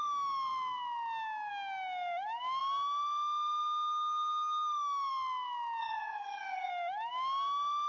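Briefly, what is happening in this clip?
Fire engine siren wailing.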